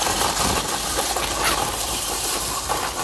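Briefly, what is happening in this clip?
Small electric RC truck running up a dirt trail strewn with dry leaves.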